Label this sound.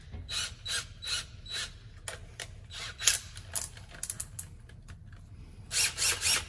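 power drill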